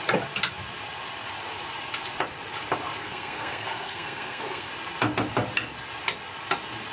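Food sizzling steadily in a pan, with a wooden spoon stirring noodles and knocking against the pan now and then, several knocks close together about five seconds in.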